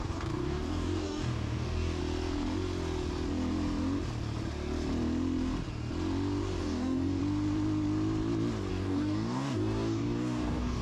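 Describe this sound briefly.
Gasoline dirt bike engine revving hard and easing off over and over, pitch climbing and dropping with each throttle opening and shift.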